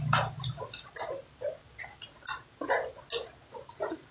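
Close-up mouth sounds of eating chicken lollipop off the bone: an irregular string of short wet clicks and smacks of chewing and lips, three of them sharper than the rest.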